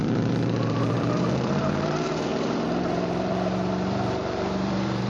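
1971 Dodge Challenger R/T's V8 held at high revs during a burnout, loud and steady with a slight waver in pitch.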